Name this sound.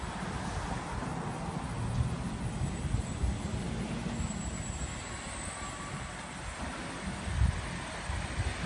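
fire truck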